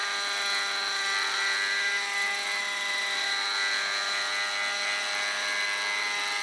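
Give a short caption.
Raptor 50 Titan RC helicopter's nitro glow engine and main rotor running at flight speed.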